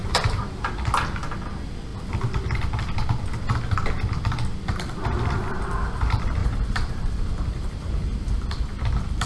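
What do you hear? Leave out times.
Typing on a laptop keyboard: irregular runs of keystroke clicks over a steady low rumble.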